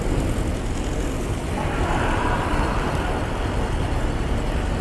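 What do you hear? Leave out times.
Lego Break Dance fairground ride model running, with a steady mechanical whir and rumble from its motors and gears.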